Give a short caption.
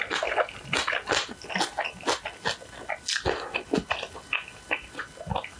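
A person eating ramen noodles in spicy broth close to the microphone, slurping loudly from a spoon several times, with wet chewing and small clicks of chopsticks and spoon in between.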